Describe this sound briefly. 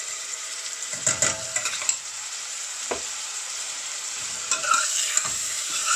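Diced chicken sizzling in oil in a stainless steel saucepan.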